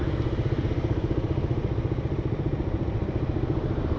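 Motorcycle engine idling and running slowly in traffic, a steady, fast, even pulsing beat.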